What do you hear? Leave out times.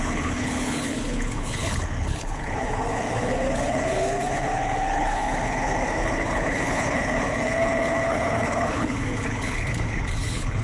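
JCB 3CX backhoe loader's diesel engine and transmission running under way, heard from inside the cab.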